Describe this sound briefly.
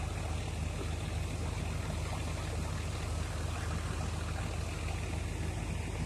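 Tractor-powered drum thresher running, a steady rushing noise with a low hum under it.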